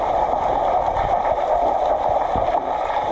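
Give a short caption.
Underwater noise of a swimming pool heard through a submerged camera: a steady rushing hiss.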